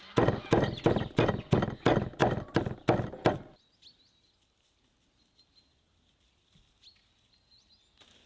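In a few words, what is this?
knocking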